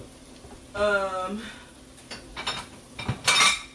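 Kitchen utensils and dishes being handled: a few sharp clinks, then a louder clatter near the end. A brief vocal sound comes about a second in.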